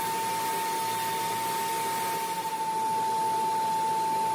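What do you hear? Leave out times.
Ridgid benchtop oscillating edge belt/spindle sander running steadily with a high, even whine while a wooden fence piece is sanded against it, its dust-extraction hose drawing air.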